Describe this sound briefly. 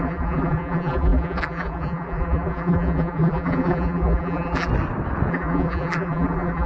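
Wind rushing over the microphone of a moving electric scooter, a steady loud rumble.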